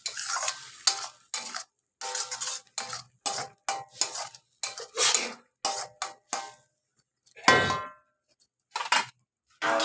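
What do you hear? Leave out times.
Steel spatula scraping and clanking against a steel kadhai in quick, irregular strokes while stirring a thick onion-spice masala as it roasts.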